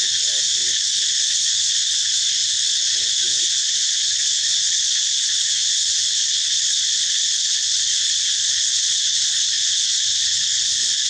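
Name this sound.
insects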